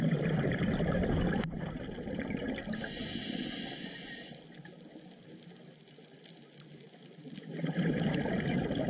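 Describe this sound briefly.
A scuba diver breathing through a regulator underwater.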